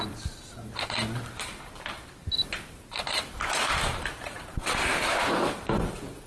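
Irregular knocking, clicking and crunching of debris and plaster moulds being disturbed, with two brief high clinks. The longest, loudest scraping crunch comes about four and a half to five and a half seconds in, followed by a low thud.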